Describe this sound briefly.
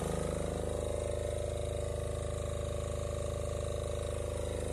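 Diesel engine of a forestry machine running steadily.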